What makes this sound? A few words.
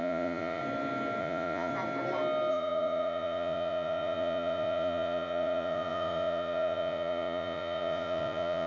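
crane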